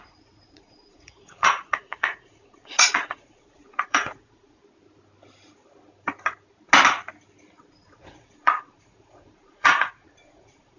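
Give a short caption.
Steel spoon clinking and knocking against a bowl while mashing boiled potatoes: about a dozen sharp, irregular strikes, some in quick pairs.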